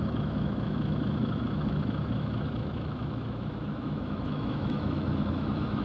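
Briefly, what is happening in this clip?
Twin Niigata 6L28HX six-cylinder diesel engines of a tugboat under way at speed, a steady low drone, with the rush of water from its bow wave.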